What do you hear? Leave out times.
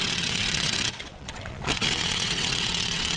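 Impact wrench running on the strut-to-steering-knuckle bolts of a new front strut, tightening them.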